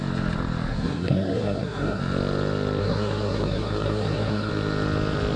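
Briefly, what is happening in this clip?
150cc GY6 scooter engine running while riding, heard from onboard with wind rushing over the microphone.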